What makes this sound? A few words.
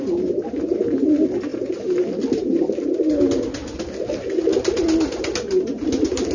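pigeon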